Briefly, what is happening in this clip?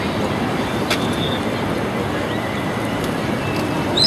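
Outdoor arena ambience.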